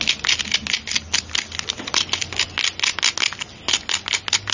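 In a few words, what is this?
knife scraping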